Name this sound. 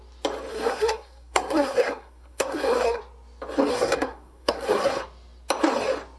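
hand file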